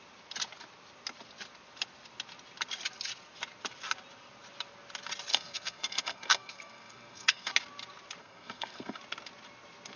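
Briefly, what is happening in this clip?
Small Carrara marble mosaic tiles clicking and clattering against each other and the floor as mosaic sheets are set down and shifted into place.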